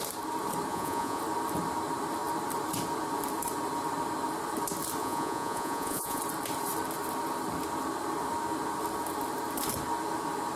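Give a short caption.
Steady hiss of a hot-air rework station's blower, with a fixed fan tone, heating the glued-on back panel. Now and then come short, sharp scrapes of a metal pry tool on the shattered glass back of a Sony Xperia Z3.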